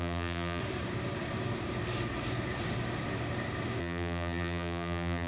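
Industrial hose-fed steam iron pressing trouser fabric, letting off steam in short hissing spurts, several times, over a steady low machine hum.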